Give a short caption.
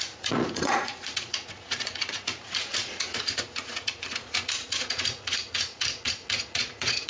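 Rapid, irregular clicking of a ratcheting screwdriver as screws are backed out of a metal cable-box panel.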